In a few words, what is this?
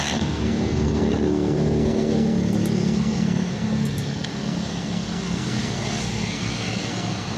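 motor vehicle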